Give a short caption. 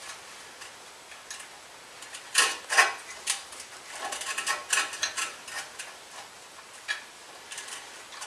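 Irregular small metal clicks and scrapes as exhaust bolts are handled and threaded by hand into a riding-mower engine.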